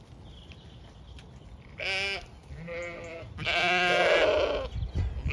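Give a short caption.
Zwartbles sheep bleating: four quavering bleats.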